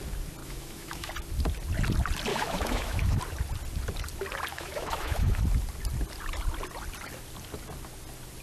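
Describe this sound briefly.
Small waves lapping and splashing against the hull of a fishing kayak, in uneven surges with a few louder slaps.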